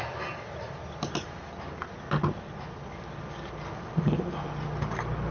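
A handful of scattered, sharp clicks from a computer mouse and keyboard. A low steady hum comes in about four seconds in.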